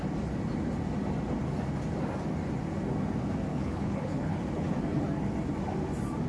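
Steady low rumble of a moving passenger train, heard from inside an economy-class coach, with a brief hiss about six seconds in.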